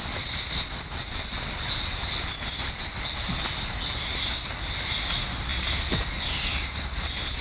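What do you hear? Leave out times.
Evening insect chorus, crickets and similar insects, with a steady high shrilling and repeated bursts of rapid pulsed chirps.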